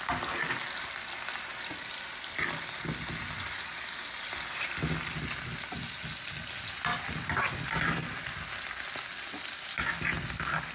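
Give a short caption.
Mixed vegetables sizzling in a hot frying pan, a steady hiss, while a metal spoon scrapes the pan and clinks against the plate again and again as they are served out.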